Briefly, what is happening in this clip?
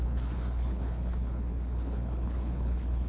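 Steady low hum of court ambience.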